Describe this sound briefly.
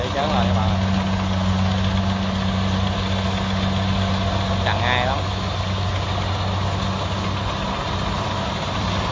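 Diesel engine of a rice-field machine running steadily. A little before the midpoint it slows with a falling pitch and goes quieter.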